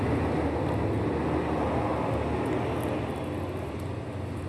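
Road traffic: a steady low rumble of vehicle engines.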